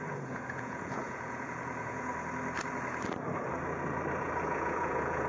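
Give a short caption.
Diesel engine of a Manitou rough-terrain forklift running as the machine moves close by, with a steady whine over it.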